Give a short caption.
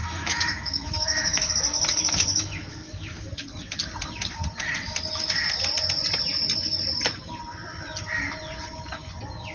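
Crows cawing and other birds calling.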